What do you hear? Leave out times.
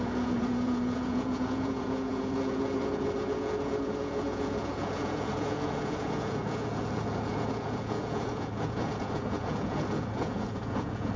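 Small Plymouth switcher locomotive's engine running under way as the train rolls slowly along the track, the engine pitch slowly rising and falling.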